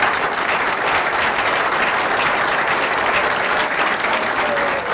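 Audience applauding: steady, dense clapping from a roomful of seated people at the close of a speech.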